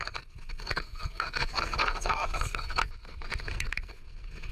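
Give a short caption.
Mountain bike rattling and clattering as it rides down a rough grass-and-rock trail, with tyres scrubbing through the ground and a steady low rumble underneath.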